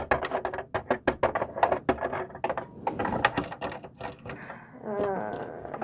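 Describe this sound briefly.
Many quick clicks and taps of hard plastic as a Littlest Pet Shop figure is handled against a plastic toy food truck playset and moved into its cab.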